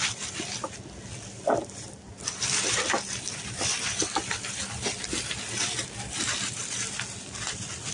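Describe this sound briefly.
Bubble wrap rustling and crinkling as hands unwrap a glass piece, with scattered sharp crackles of the plastic.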